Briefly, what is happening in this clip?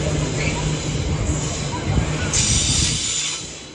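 A loaded intermodal freight train's container wagons roll steadily past at speed. The wheels keep up a continuous rumble on the rails, with brief high-pitched tones at times.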